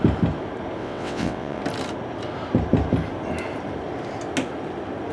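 A silicone spatula stirring dumplings in a metal saucepan, with scattered soft knocks and scrapes against the pot over a steady hiss.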